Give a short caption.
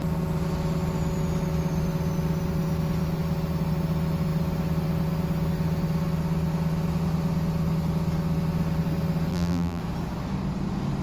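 Motor vehicle engine running steadily.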